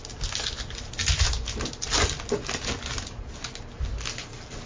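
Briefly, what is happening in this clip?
Plastic trading-card pack wrapper crinkling and tearing in a series of short rustles as it is pulled off the cards by hand.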